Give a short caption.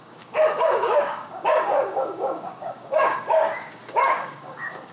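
A dog barking repeatedly: a long run of short, sharp barks.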